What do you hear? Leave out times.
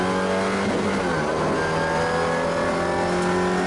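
Alfa Romeo 75 race car's engine heard from inside the stripped cabin, running hard and rising and falling in pitch with the throttle as it accelerates through a slalom course, with a few short clicks.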